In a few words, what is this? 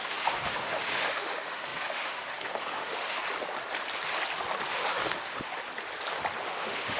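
kayak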